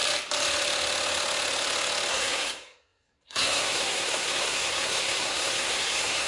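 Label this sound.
impact wrench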